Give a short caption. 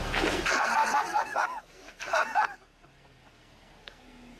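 Hummer 4x4 charging through a big slushy puddle on a snowy trail.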